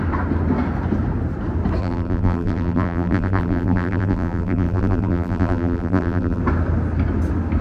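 Steady low rumble with frequent short clicks and knocks scattered through it: city street noise.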